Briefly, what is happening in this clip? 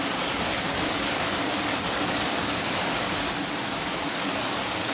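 Heavy rain pouring down in a steady, dense hiss, with a faint low hum underneath for most of the time.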